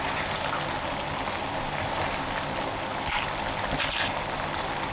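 Cream sauce simmering and bubbling in a steel skillet. A sharp metal clink about three seconds in and a few clatters just after four seconds come from tongs and a slotted spoon working the pan as rigatoni drops into the sauce. Near the end the sound falls away to quiet room tone.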